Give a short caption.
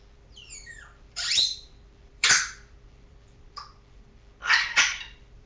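Pet parrot squawking: about ten short, harsh calls at irregular intervals, a few of them falling whistled notes.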